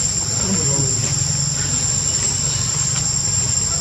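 Steady, high-pitched insect chorus, with a low steady rumble beneath it.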